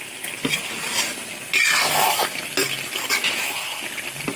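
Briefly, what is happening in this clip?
A metal spatula stirs and scrapes a simmering meat-and-potato curry in a metal kadai, over a steady sizzle from the pan. Several sharp clinks of the spatula against the pan come through.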